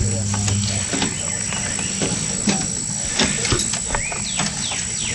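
Light knocks and scuffs of rabbits moving about on the wooden floor of a hutch and against the hand petting them, scattered and irregular. A low steady hum stops about a second in, and a few faint bird chirps come near the end.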